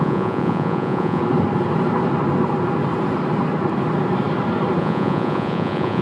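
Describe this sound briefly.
Steady engine and tyre drone of a car at highway speed, heard from inside the cabin.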